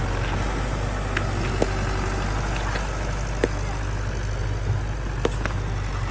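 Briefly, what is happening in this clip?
Heavy earthmoving machine's diesel engine running steadily, with a few sharp clicks and knocks scattered through.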